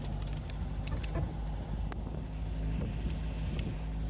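A motor vehicle engine running steadily while driving, with scattered rattling clicks. The sound cuts out completely for a moment near the end.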